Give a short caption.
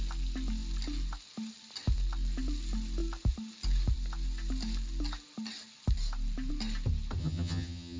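Diced onion and chopped chilies sizzling in hot oil in a wok, with a spatula stirring and clicking against the pan.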